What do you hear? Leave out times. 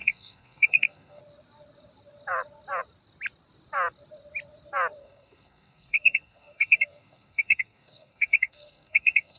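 Female common quail calling.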